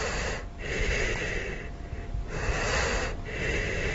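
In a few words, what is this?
breathing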